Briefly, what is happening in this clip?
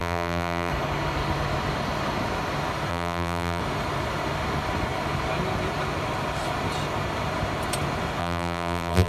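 Steady drone of an ATR 72-600's turboprop engines and propellers, heard inside the cockpit on approach.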